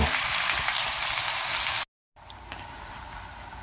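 Beef roast and vegetables sizzling in an enameled cast-iron skillet, with fine crackling. The sizzle cuts off suddenly about halfway, leaving only a faint hiss.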